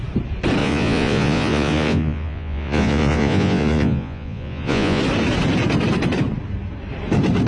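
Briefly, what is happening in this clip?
Automatic gunfire in long, rapid bursts.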